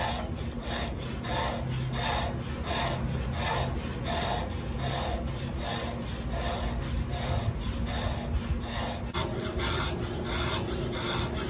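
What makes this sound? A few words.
file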